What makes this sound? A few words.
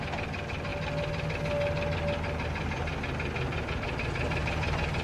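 locomotive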